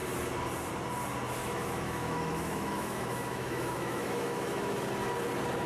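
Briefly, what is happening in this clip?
JR Hokkaido H100 diesel-electric railcar pulling away from a station.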